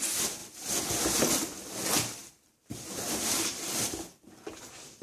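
Hands rummaging through a cardboard box of packaged products, with bouts of rustling and scraping. There is a short break and a sharp tap just under three seconds in, and it tails off near the end.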